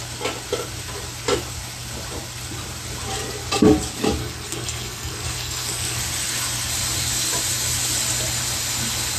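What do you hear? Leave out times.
Hot water being poured off boiled eggs and cold water run onto them: a pot knocking and clattering against the sink and stove in scattered knocks.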